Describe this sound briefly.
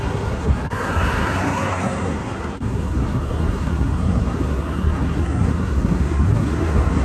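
City street ambience with road traffic running by, a continuous rumble of engines and tyres that changes abruptly a few times.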